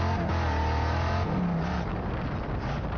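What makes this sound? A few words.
truck engine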